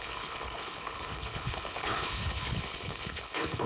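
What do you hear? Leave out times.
Beaten eggs sizzling in oil on a hot 17-inch Blackstone griddle, with a steady hiss throughout. A metal spatula scrapes and taps the steel plate in short clusters as the egg is spread and folded into an omelet.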